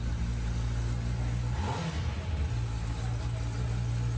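Kawasaki ZX-10R's inline-four engine running steadily just after start-up, with a short blip of the throttle about one and a half seconds in.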